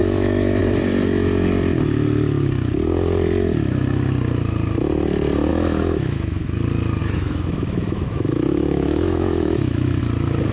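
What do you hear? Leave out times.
Yamaha dirt bike engine revving up and down with the throttle as it is ridden hard over rough trail, heard close from a bike-mounted camera.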